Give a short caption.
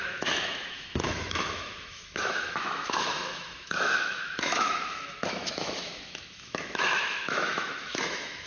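Pickleball rally.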